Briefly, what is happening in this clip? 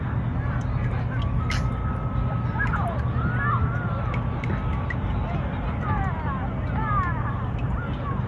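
Outdoor ambience: distant, indistinct voices and scattered high bird calls over a steady low hum.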